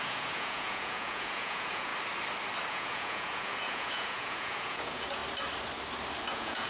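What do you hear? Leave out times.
Steady rushing noise of a veneer-slicing workshop with its machinery running.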